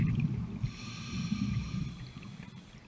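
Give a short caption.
A scuba diver breathing through a regulator underwater.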